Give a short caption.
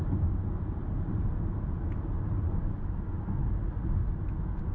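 Steady low rumble of road and wind noise inside the cabin of a 2024 Citroen C5 X plug-in hybrid cruising at about 110 km/h.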